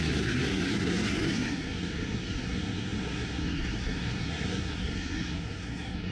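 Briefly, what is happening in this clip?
Steady, loud rushing of the Krimml Waterfalls, water crashing down into the pool and spray, a constant noise with no pitch.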